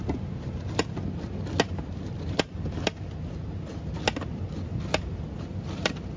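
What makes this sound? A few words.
knife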